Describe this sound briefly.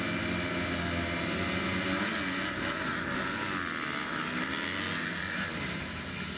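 A field of motocross bikes revving at the starting gate in short, sharp blips.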